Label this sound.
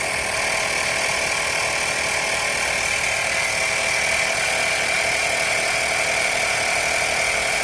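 air compressor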